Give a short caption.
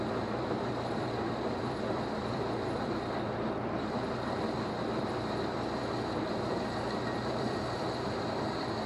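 American Pacemaker engine lathe running steadily with a heavy-wall steel tube spinning in its four-jaw chuck while a tool takes a light chamfer cut on the inside edge of the bore.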